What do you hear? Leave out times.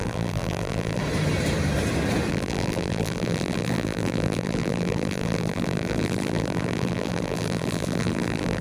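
A mixed freight train of covered hoppers and tank cars rolling past: a steady rumble of steel wheels on rail, with clicking as the wheels cross the rail joints.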